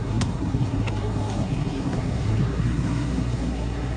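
Chevy OBS pickup's engine running steadily through a glass-pack exhaust with echo tips, heard from inside the cab while driving a muddy trail, with a few short knocks and rattles from the truck.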